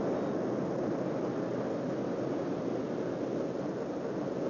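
Steady jet aircraft noise in flight: an even rushing drone that holds without change.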